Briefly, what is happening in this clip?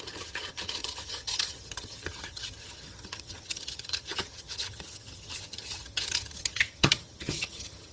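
Scissors snipping through paper, with the paper rustling and crinkling as it is turned and handled: faint, irregular snips and crinkles.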